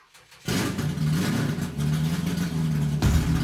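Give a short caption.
Car ignition: a faint click as the key turns.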